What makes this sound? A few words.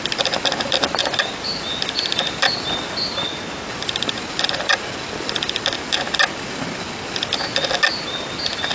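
birds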